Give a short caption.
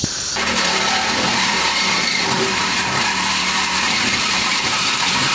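Corded DeWalt reciprocating saw cutting through a steel mobile-home frame rail.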